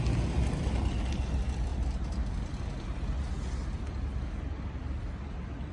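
SUV engine running at low speed as it tows a travel trailer slowly past, its low hum easing off slightly as it pulls away.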